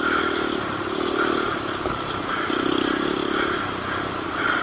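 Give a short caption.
Dirt bike engines running and revving on an off-road motocross course, the engine note rising and falling over and over.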